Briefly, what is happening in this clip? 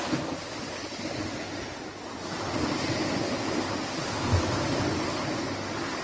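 Small waves washing onto a sandy beach, with wind on the microphone.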